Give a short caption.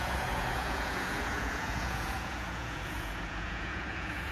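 Steady hum of distant city traffic, an even noise with a low rumble under it.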